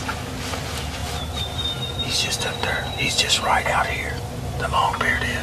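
Hunters whispering in a few short, hushed bursts, over a faint steady hum.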